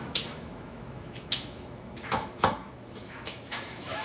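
About half a dozen light, short clicks and taps of Copic alcohol markers being handled: plastic marker caps and barrels knocking against each other and against a plastic marker holder.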